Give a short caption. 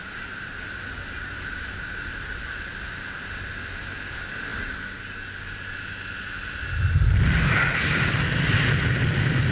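Steady drone of a jump plane's engine and propeller heard through the open door.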